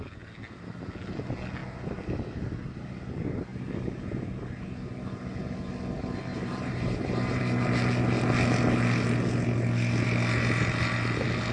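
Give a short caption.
Light propeller aircraft's engine at full power on a takeoff run.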